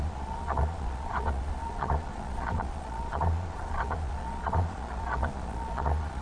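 Windshield wipers sweeping across rain-wet glass, a short knock about every two-thirds of a second with a faint squeak on each stroke, over the low steady idle of the Camaro SS's V8.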